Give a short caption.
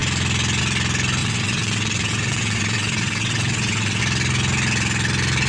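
Motorized outrigger boat (bangka) under way: its engine runs at a steady cruising speed, with a constant hiss of spray and wind over it.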